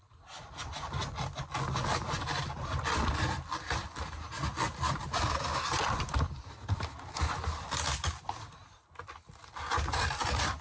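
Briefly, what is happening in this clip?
A dull knife scraping and sawing at a cardboard box, in irregular strokes with a few sharp knocks against the cardboard.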